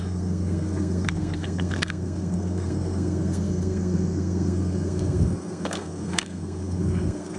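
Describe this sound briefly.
A steady low mechanical hum, engine-like, carries through, with scattered sharp clicks and smacks of a cat eating wet food from a metal dish.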